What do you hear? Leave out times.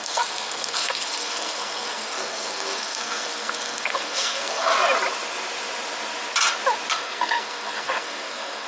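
Venison pieces sizzling as they are laid into a hot frying pan on a Coleman 425 camp stove: a steady hiss with short squeaks and pops.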